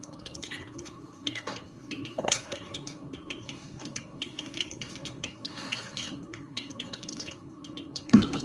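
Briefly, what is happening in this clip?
Oil heating in a small frying pan.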